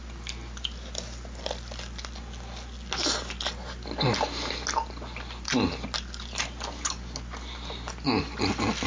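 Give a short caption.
Close-miked eating of a pepperoni pan pizza slice.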